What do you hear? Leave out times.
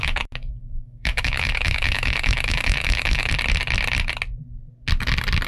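Fast typing on an Ajazz AC067 mechanical keyboard with CIY Asura tactile switches on an aluminium plate and dye-sub PBT Cherry-profile keycaps, close-miked.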